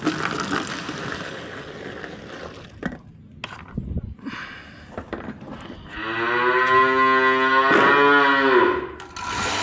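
Water pours from an electric kettle into a plastic bucket at the start. About six seconds in, a cow moos once, a long call of about three seconds and the loudest sound here. Just before the end a steady machine hum starts: the vacuum pump of a bucket milking machine running.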